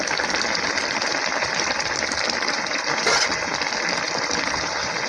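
Fish curry cooking in a steel pan, a steady quiet sizzle and bubbling with fine crackle. There is a brief louder burst about three seconds in.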